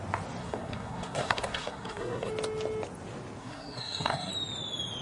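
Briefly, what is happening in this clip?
Telephone ringback tone heard faintly through a handset.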